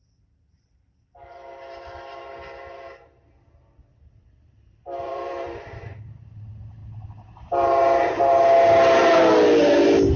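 Amtrak P42DC Genesis locomotive's multi-chime air horn sounding the grade-crossing signal: a long blast, a short one, then a long, loud blast whose pitch drops as the locomotive passes. Near the end the low rumble of the diesel and the wheels on the rails takes over.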